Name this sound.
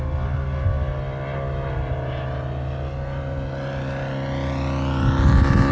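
model airplane engine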